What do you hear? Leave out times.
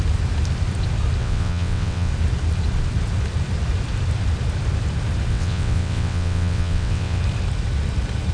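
Rain and wind outdoors: a steady, even hiss with a low rumble underneath.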